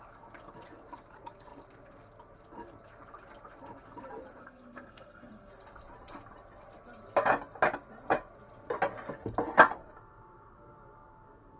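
A quick run of about six sharp knocks, about two-thirds of the way in, over faint steady background noise.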